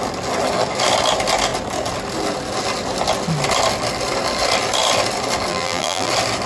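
Wooden hand-cranked bobbin winder and spinning wooden yarn swift whirring and rattling as thread is wound onto a bamboo bobbin. Louder clacks come every second or so.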